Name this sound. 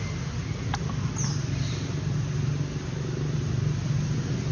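traffic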